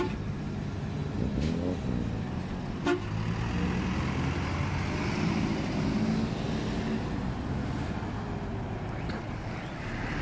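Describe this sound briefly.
City buses pulling out one after another, their diesel engines running as they pass close by.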